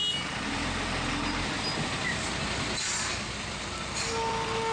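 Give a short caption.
Road traffic noise around a stalled dump truck at a level crossing.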